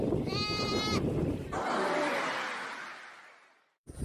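A goat bleats once, a drawn-out call lasting under a second, over a rough background noise. A hiss then rises and fades away to silence near the end.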